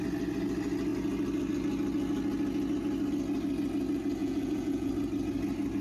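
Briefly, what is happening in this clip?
A cammed 5.3-litre Chevy V8 with ported heads and long-tube headers idling loudly and steadily just after a cold start. The exhaust comes out of side-exit dual tips ahead of the rear wheel.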